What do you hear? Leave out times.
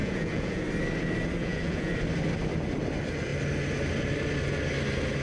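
A 2004 Polaris Pro X 550 snowmobile's two-stroke engine running under way through an aftermarket Snowstuff exhaust can.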